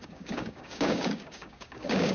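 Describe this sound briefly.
Irregular thuds and knocks of plastic Christmas lawn decorations, a Santa sleigh and reindeer, being kicked and knocked over into snow.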